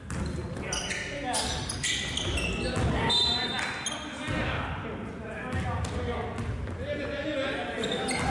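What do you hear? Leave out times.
Basketball bouncing on a wooden gym floor during play, with players calling out. The repeated knocks and voices echo in a large hall.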